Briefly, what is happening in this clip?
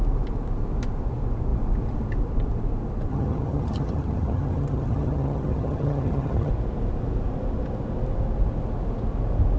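Inside the cabin of a BMW 520d, a 2.0-litre four-cylinder turbodiesel saloon, cruising at motorway speed: a steady low rumble of engine and road noise.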